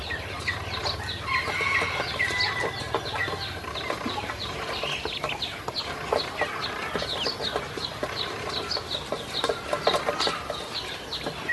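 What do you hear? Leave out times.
A brood of ducklings peeping constantly in short high calls, with many sharp little clicks as their bills tap the stainless steel bowl while they peck up feed.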